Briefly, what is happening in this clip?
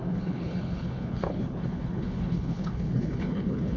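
A steady, low mechanical hum, with a couple of faint clicks.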